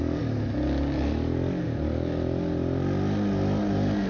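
ATV engine running under throttle, its speed rising and falling.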